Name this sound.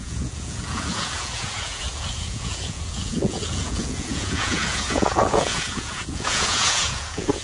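skis on snow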